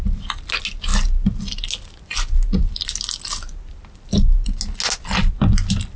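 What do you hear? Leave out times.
Clear slime with red eyeshadow mixed in, squeezed and kneaded by hand, giving irregular clusters of sticky clicks, crackles and wet squelches.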